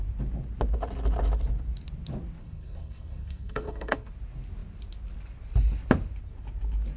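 Pen writing and paper handling on a tabletop: scattered small clicks, taps and rustles, with a sharp tick about six seconds in.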